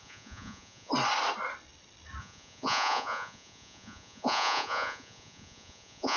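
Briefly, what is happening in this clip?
A man's short, forceful exhalations with the effort of each rep of bodyweight dips.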